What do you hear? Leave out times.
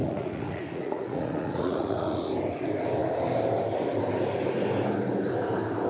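Engines of a pack of factory stock race cars running laps around a dirt oval, a steady blended engine noise, with indistinct spectator voices mixed in.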